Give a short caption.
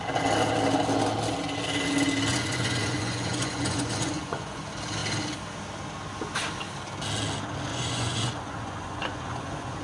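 Wood lathe spinning a wooden workpiece while a hand-held chisel cuts into it, shavings scraping off.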